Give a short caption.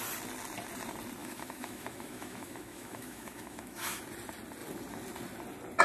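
Water boiling in a stainless steel pot.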